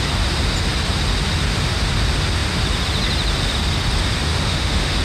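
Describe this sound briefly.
Steady rushing outdoor noise of forest-road ambience, heaviest in the low range.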